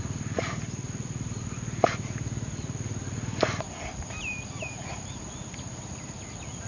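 A cleaver knocking three times on a wooden chopping block as mushrooms are sliced, over a steady low hum and a steady high whine, with a few short chirps about halfway through.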